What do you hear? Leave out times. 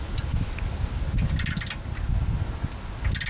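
Ratcheting wrench backing out a freshly broken-loose exhaust manifold stud.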